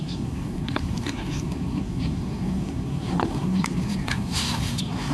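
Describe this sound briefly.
A cat chewing its catch in the grass: a few faint sharp crunching clicks.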